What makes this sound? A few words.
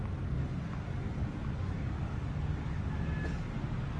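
tennis ball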